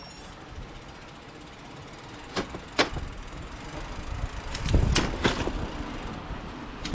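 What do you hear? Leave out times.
Bicycle riding noise.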